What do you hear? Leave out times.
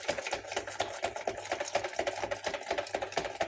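Whisk with silicone-coated wires beating a thin, creamy homemade fabric-softener mixture in a plastic measuring jug: fast, even clicking and sloshing strokes against the jug. Liquid is poured in at the same time.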